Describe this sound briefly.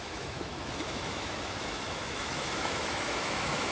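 Ocean surf breaking and washing up a sand beach.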